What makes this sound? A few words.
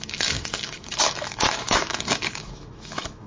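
card pack wrapper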